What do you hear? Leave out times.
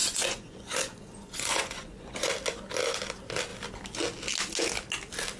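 Close-up eating sounds.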